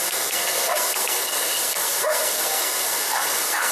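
A dog barking faintly: about four short single barks spread out, the second the loudest.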